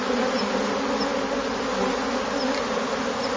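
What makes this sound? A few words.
bees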